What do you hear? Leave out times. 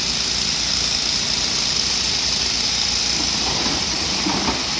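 Hyundai 215 excavator's diesel engine running steadily.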